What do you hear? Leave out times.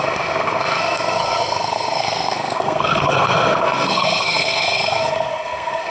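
A scuba diver breathing through a regulator underwater: hissing inhalations and bubbly exhalations in slow cycles.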